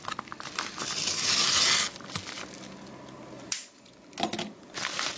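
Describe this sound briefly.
Yellow padded mailing envelope crinkling and tearing as it is handled and opened.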